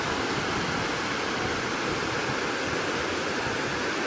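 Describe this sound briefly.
Steady rushing of water over a river weir.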